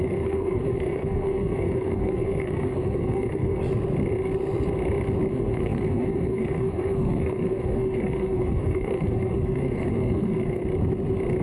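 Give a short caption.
Wind rush and tyre noise on a handlebar-mounted action camera riding in a bicycle race pack.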